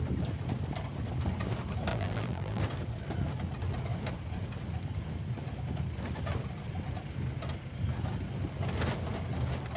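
Safari jeep engine running as the open-sided vehicle drives along a rough dirt forest track, a steady low rumble with occasional sharp knocks and rattles from the body over bumps.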